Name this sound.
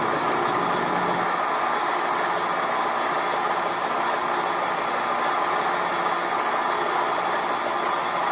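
belt sander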